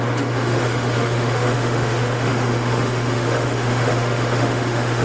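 Workshop machinery running steadily: a constant low hum under an even rushing air noise, with no change in speed.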